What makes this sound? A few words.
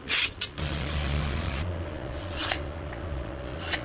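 sandpaper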